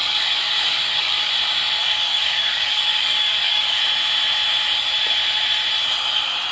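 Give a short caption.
Cordless drill running steadily with a high whine as its bit bores into a metal flat bar.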